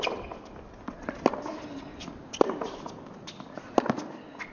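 Tennis rally on a hard court: several sharp pops of racquet strings hitting the ball and of the ball bouncing, a second or so apart.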